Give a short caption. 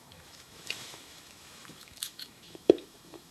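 Close-up mouth sounds of biting into and chewing a whisky-filled chocolate bottle: scattered small wet clicks.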